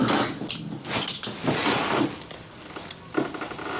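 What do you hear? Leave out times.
Small metal parts being handled on a workbench: irregular clicks, taps and short scrapes.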